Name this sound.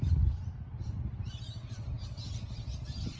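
motorcycle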